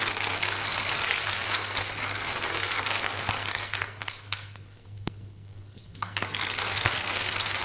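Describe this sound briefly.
Studio audience applauding on an old acetate disc transfer, with a low steady hum underneath.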